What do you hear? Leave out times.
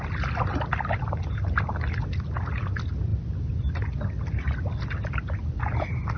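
Hands splashing and scooping through shallow muddy water while groping for catfish.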